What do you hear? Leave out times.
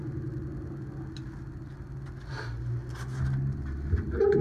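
A steady low engine hum runs underneath.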